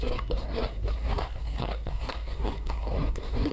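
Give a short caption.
Teeth biting and crunching through a chunk of frozen purple shaved ice, a rapid, continuous run of sharp, brittle crunches as it is chewed.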